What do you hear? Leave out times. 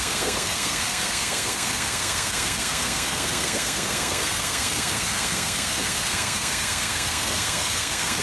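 Water of the Grand Cascade fountains, the tall Samson fountain jet and the surrounding spouts and cascades, splashing steadily down into the basin as an even, continuous rush.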